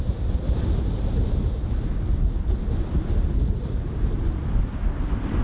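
Strong gusty wind buffeting the microphone: a loud, uneven low rumble that covers everything else.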